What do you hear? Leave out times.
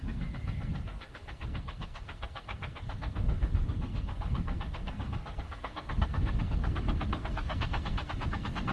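Gartell Light Railway No.6, a 2 ft gauge 0-4-2 tank steam locomotive, working as it approaches: a rapid, even beat that slowly grows louder over wind rumbling on the microphone.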